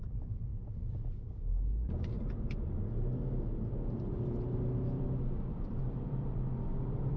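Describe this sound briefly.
Alfa Romeo Giulietta's 1.75 TBi turbocharged four-cylinder petrol engine, heard from inside the cabin while driving, over steady road and tyre noise.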